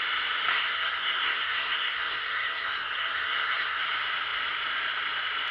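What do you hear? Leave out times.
Steady wind and road noise from riding a motorbike, with a faint engine hum that wavers slightly with speed. A few brief clicks break through it.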